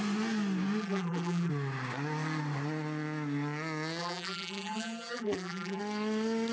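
Rally car engine on a stage run: the revs fall as it slows for the bend about two seconds in, then climb steadily as it accelerates away, with a sharp crack about five and a half seconds in.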